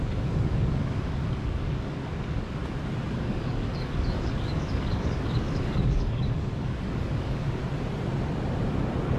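Steady ocean surf and wind noise, with a few faint high chirps near the middle.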